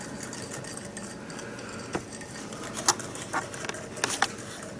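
A mini whisk ticking against the side of a small ceramic bowl while stirring a syrupy honey and brown sugar glaze: a few light clicks, spaced out and mostly in the second half.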